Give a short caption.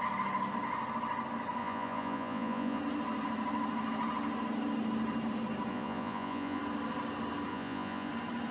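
Capstan lathe running with its spindle turning, a steady machine hum with several held tones.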